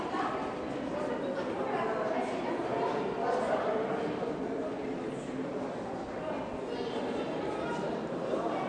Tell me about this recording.
Inside the Chateau de Chambord, near the staircase, end of the visits, crowed, by F Fayard - PostProdChahut, Tascam DR44